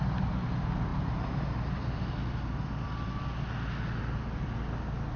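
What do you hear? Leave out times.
Low, steady engine rumble from a distant motor vehicle, slowly fading away.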